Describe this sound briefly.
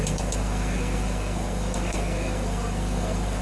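Computer mouse clicking in quick runs.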